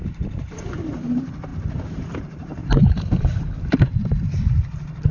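Small boat's motor running with a low steady hum, with wind and water noise. Two loud thumps come about two and a half and three and a half seconds in as the inflatable dinghy bangs over the waves.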